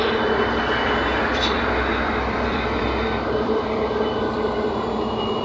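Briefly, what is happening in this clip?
Inside a NefAZ 5299 city bus on the move: the steady drone of its Cummins ISBe diesel engine and drivetrain mixed with road noise, with a few sharp rattling knocks from the body now and then.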